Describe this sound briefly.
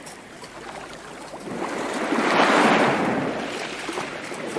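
Recorded ocean waves rolling in and washing back.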